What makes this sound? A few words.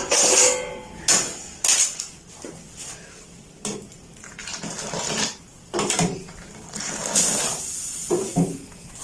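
ladle and saucepan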